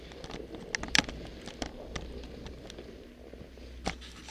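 Skis sliding over packed snow, with a few sharp clicks and knocks of ski gear, the loudest about a second in and another near the end.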